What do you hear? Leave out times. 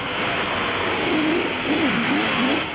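Two-stroke KTM enduro dirt bike ridden hard along a rocky trail. The engine revs up and down constantly as the throttle opens and closes, over a steady rushing noise.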